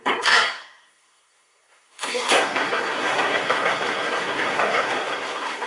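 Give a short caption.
A few sharp metal clinks and knocks from the lathe's controls.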